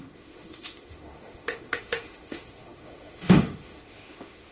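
Knife cutting fresh green stalks held in the hand: a few light, crisp cuts, then one much louder thump about three and a half seconds in.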